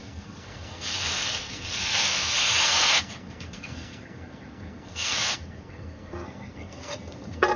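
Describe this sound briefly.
Hot steel knife blade quenched in a trough of water, hissing and sizzling in three bursts.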